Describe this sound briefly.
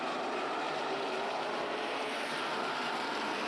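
Several stock car engines racing around an oval track. Their pitch rises and falls as the cars accelerate through the turns and pass by.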